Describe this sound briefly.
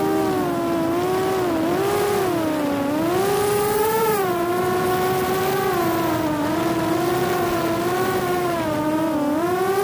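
4-inch FPV quadcopter's HGLRC 1303.5 4500kv brushless motors and propellers whining in flight, the pitch rising and falling again and again with the throttle.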